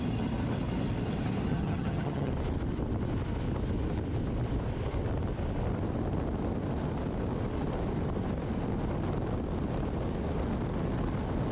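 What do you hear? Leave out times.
Passenger train running on the line, heard from an open carriage window: a continuous rumble of the carriage on the rails with rushing air.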